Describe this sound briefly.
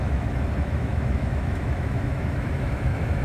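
Steady low rumble and rushing-air noise of a Boeing 747 flight deck.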